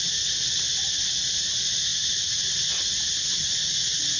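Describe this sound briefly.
A loud, steady, high-pitched insect chorus buzzing without a break.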